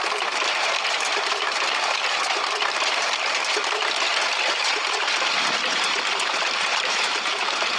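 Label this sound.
rattling noise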